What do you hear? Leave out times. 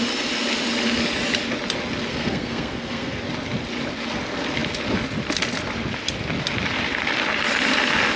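Mountain bike rolling over a rough dirt trail, with a steady rush of wind noise on the microphone and frequent short knocks and rattles from the tyres and bike.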